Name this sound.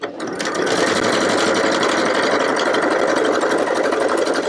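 sewing machine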